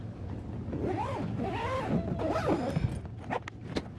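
Suitcase zipper being pulled shut: a rasping run whose pitch rises and falls as the pull speeds up and slows, followed by a few light clicks near the end.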